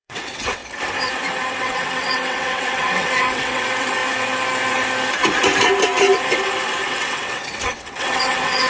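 Motor of a cable winch running steadily with a whining hum. Louder rattling about halfway through, and a brief dip a couple of seconds before the end.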